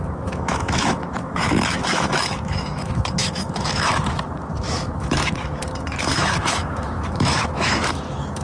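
Flat pry bar being worked under asphalt shingle tabs, prying them up and scraping against the gritty shingles in a string of short, irregular strokes.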